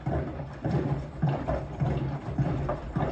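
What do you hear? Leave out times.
Siemens front-loading washing machine in its wash phase: the drum tumbles a pillow through soapy water, with irregular sloshing and splashing over a steady low hum.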